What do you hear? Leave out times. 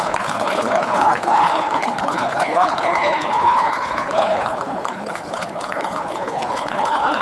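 Many young ballplayers' voices calling and shouting across a baseball field, overlapping continuously so that no words stand out.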